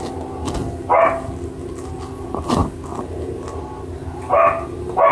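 Three short, faint yelp-like sounds: one about a second in, then two close together near the end, over a faint steady hum.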